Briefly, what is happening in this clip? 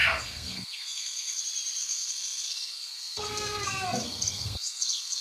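Wild grassland ambience: a steady high insect buzz.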